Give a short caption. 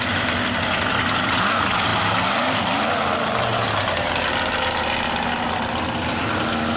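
Lifted mud trucks on oversized tires running hard through a mud pit, their engines held at high revs.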